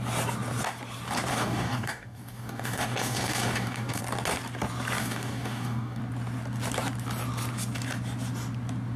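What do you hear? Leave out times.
A cardboard granola-bar box being opened and handled: cardboard tearing and rustling, with the wrapped bars inside crinkling as they are moved and pulled out.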